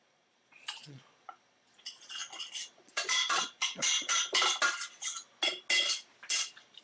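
Metal utensil scraping and clinking against a metal pot, the last of the macaroni and cheese being scraped out. The strokes come quickly, about a dozen sharp, ringing clinks in the second half.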